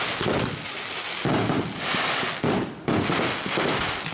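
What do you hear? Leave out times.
Fireworks display.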